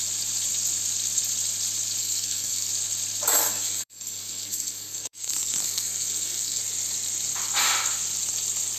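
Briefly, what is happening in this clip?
Duck breasts sizzling steadily as they fry in foaming butter in a frying pan, with a few sharp taps and clinks of tongs and a spoon against the pan.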